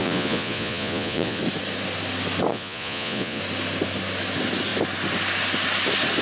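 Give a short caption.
Loram shoulder ballast cleaner at work: the machine's engines hum steadily under a loud hiss.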